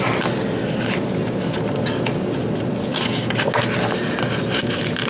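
Paper handling: light rustles and small clicks as a paper sticker is worked loose from a planner sticker-book page, with one sharper tick about three and a half seconds in, over a low steady background hum.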